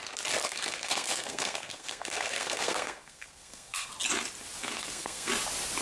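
Plastic crisp bag crinkling as a hand rummages inside it for about three seconds. About three and a half seconds in, a crisp is bitten with a sharp crunch, followed by crunchy chewing.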